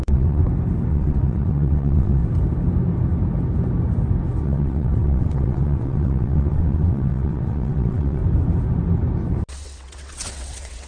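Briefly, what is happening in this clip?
A car heard from inside while driving: a steady low road and engine rumble. Before it there is some jingling, like keys, and two heavy thuds.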